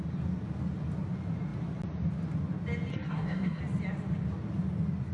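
Steady low rumble of a large, echoing, crowded church, with a voice heard over it briefly about halfway through.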